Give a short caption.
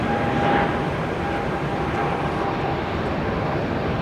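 Jet airliner engines giving a steady rush of noise.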